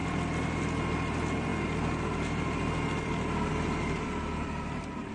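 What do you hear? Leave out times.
Erkunt Kısmet 55e B orchard tractor's diesel engine running steadily under load, pulling a nine-shank chisel plough through the soil.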